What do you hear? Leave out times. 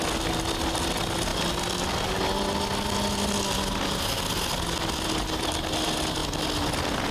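2004 Kawasaki ZX-6R 636's inline-four engine running as the bike is ridden through a run of curves, the revs rising and falling several times as the throttle is opened and closed, over a steady rush of wind.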